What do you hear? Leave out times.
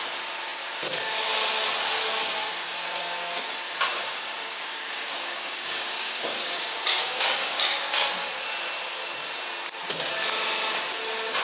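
Plastic injection moulding machine running: a steady mechanical hum with several held tones, spells of hiss and scattered clicks and knocks.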